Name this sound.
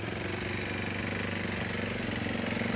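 ATV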